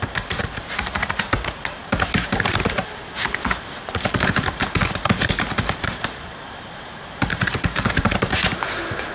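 Quick runs of sharp clicks and taps, like typing on a keyboard, with a pause of about a second before a last run near the end.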